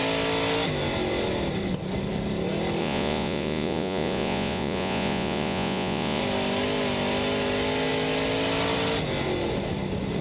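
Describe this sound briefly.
Sportmod dirt-track race car's V8 engine heard from inside the cockpit, running hard lap after lap.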